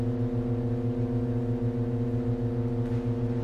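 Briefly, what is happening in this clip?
Pipe organ holding a sustained chord of low and middle pipes at a steady level, with a faint regular wavering in the lowest note.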